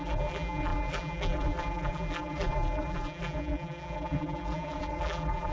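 Steady electrical hum inside a Dover elevator cab, with faint irregular ticking throughout and two sharper clicks about three and a half and four and a half seconds in.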